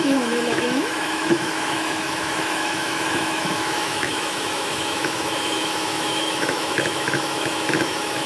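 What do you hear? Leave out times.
Electric hand mixer running steadily, its twin beaters whisking eggs into a froth in a plastic bowl, with a constant whine. Now and then the beaters click against the side of the bowl.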